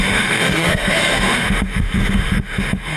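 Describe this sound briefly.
Motocross bike engine revving hard, its pitch climbing and dropping again and again as the rider accelerates, shifts and backs off through the corners.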